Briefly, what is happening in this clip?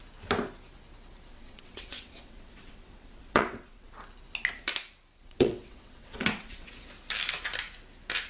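Scattered small clicks and taps of a plastic spring clamp and small glue bottles being handled and set down on a workbench.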